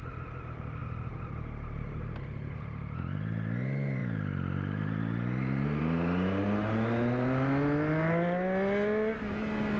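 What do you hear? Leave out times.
Motorcycle engine under the rider, at steady revs.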